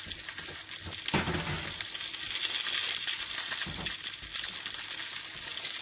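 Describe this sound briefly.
A whole chicken sizzling steadily as it browns in a hot casserole pot on a gas hob, with a couple of sharp knocks.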